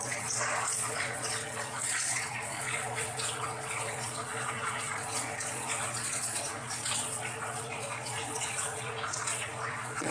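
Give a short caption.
Spatula stirring and scraping through vegetable pulao in a wok over the flame, with a faint steady sizzle and hiss under many small clicks of rice and utensil. The rice has cooked down nearly dry and is ready to be put on dum.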